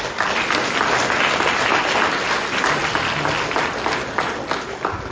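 Audience applauding, with single hand claps standing out close by, dying away about five seconds in.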